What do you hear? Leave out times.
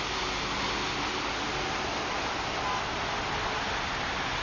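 Vehicles driving through floodwater on a road, their wheels throwing up a steady rush of spray and splashing.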